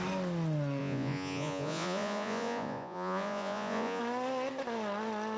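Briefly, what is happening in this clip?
Rally car engine working hard through a stage. The revs climb and drop again and again as it accelerates, shifts and lifts off for corners.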